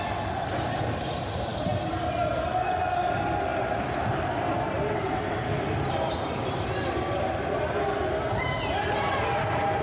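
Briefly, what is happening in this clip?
Basketball game on a hardwood gym court: a ball bouncing again and again, with indistinct shouts and chatter from players and the bench, echoing in the large hall.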